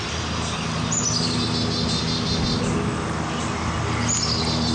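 A songbird singing twice, each phrase a high note dropping into a quick run of repeated notes, about a second in and again near the end, over a steady low hum.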